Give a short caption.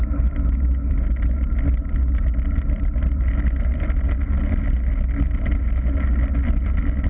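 Steady, loud rumble of wind buffeting the microphone and tyres rolling on tarmac, from a camera riding low along a road.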